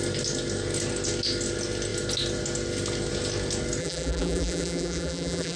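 Battered hake frying in hot sunflower oil in a pan: a quiet steady sizzle with scattered crackles and pops, two sharper pops about one and two seconds in.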